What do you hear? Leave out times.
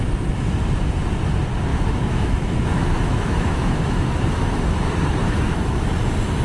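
Motorcycle riding steadily down a highway: its engine running at a constant speed under a heavy, even rush of wind on the camera microphone.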